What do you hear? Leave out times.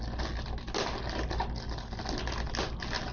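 Plastic cookie package crinkling and crackling as it is handled and opened, a dense run of small crackles with a few sharper snaps.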